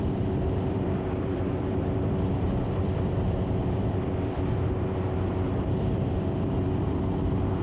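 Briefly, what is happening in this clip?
Honda 100 dirt bike's single-cylinder engine running at a steady pitch while cruising, over a constant rushing hiss of wind and road.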